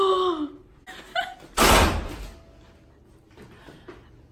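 A heavy hotel room door swinging shut and closing with a single loud thud about one and a half seconds in.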